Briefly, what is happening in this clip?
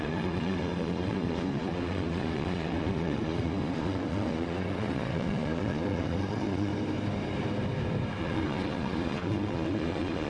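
A train running past, a steady loud rumble of wheels on the rails that keeps on without a break.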